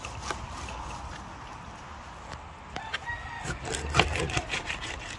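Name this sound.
rooster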